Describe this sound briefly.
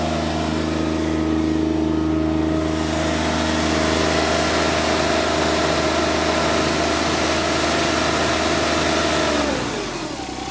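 Yanmar 3TNV70 three-cylinder diesel engine of a 2008 John Deere 2653B mower running at high speed.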